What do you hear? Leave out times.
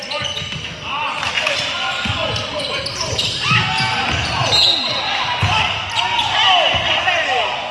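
Indoor basketball game in a gym: the ball bouncing on the court and sneakers squeaking a few times, over indistinct players' and spectators' voices echoing in the large hall.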